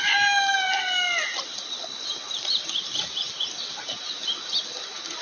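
Rooster crowing: a long call that ends about one and a half seconds in, its pitch bending down at the close. Faint, short, high chirps follow.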